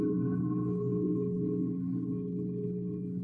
Rte de Roubaix, Lecelles, France - Lecelles - église
Lecelles (Nord)
église - Glas automatisé - Cloche grave
Hauts-de-France, France métropolitaine, France